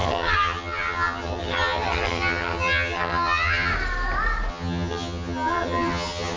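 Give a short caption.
Children in a pantomime audience shouting and calling out, many high voices overlapping with sharp rises and falls in pitch.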